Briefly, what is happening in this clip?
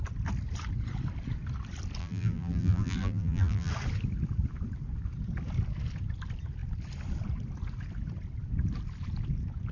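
Wind buffeting the phone's microphone in a steady low rumble, with irregular splashes and lapping of sea water around a paddled kayak.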